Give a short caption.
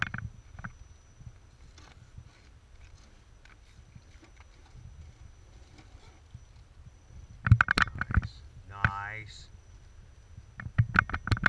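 Scale RC rock crawler clambering up a granite crack.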